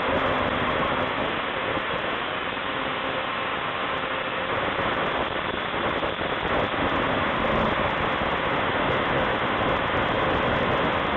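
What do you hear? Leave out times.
Snowmobile engine running steadily at speed on the trail, mixed with heavy wind rush on the microphone.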